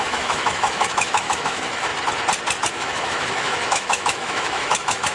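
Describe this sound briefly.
Forklift engine running with a rapid, even clatter of knocks.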